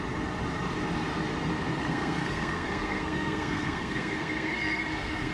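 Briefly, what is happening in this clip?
Locomotive-hauled passenger train, led by a TX Logistik electric locomotive, rolling past on the tracks: a steady rumble of wheels on rail that slowly grows louder.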